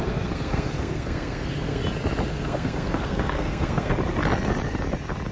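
Running rumble of a moving vehicle, with wind buffeting the microphone in irregular gusts.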